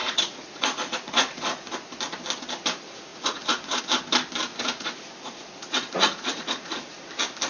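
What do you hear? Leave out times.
Etching needle scratching and scuffing the surface of dry-point card in quick, irregular strokes, cutting rough scratchy marks.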